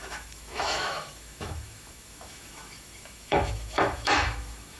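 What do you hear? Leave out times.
Wooden strips being handled on a wooden tabletop.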